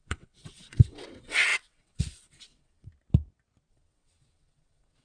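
Four sharp knocks and clicks in the first three and a half seconds, with a brief scrape or rustle between the second and third, from plastic model kit parts and tools being handled on a work surface.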